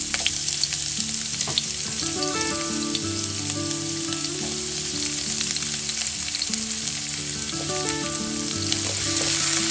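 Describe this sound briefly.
Chopped shallots and garlic frying in hot oil with sliced red chilies, a steady sizzle as they are stirred with a silicone spatula.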